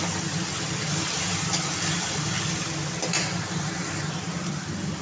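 Chopped onion, ginger and garlic sizzling steadily in hot oil in a steel kadai while being stirred. There are two sharp scrapes of the spatula against the pan, one near the start and one about three seconds in.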